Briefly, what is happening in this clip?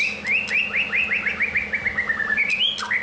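Caged white-rumped shamas (murai batu) singing without a break: varied whistled phrases, fast rattling trills and sharp clicking calls, one phrase following another.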